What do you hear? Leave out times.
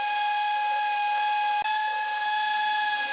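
Random orbital sander sanding a wooden frame.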